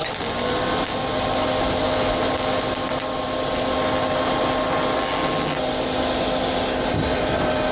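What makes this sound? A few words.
welder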